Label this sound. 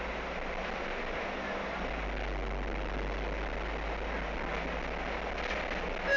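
bus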